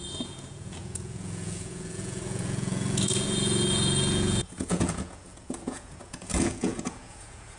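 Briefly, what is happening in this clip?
Screwdriver taking out the screws of a speaker cabinet's terminal plate, with scattered small clicks, scrapes and knocks of metal and plastic handling.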